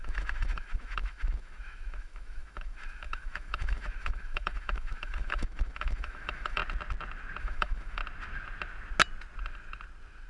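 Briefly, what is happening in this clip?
Mountain bike ridden fast on a dirt trail: wind buffeting the helmet camera's microphone, with a constant clatter of small knocks and rattles from the bike over rough ground.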